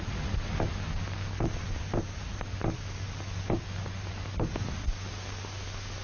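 About eight sharp knocks on a tabletop at uneven intervals, stopping about four and a half seconds in: a sound stimulus given to test an isolated dog's head's reaction to noise. A steady low hum and hiss from an old film soundtrack runs underneath.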